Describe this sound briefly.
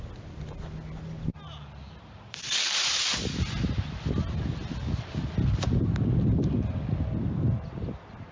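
Model rocket launch on an A8-3 black-powder motor.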